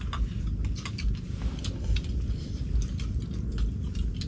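Scattered light clicks and clinks of chopsticks and ceramic bowls during a meal, over a steady low rumble.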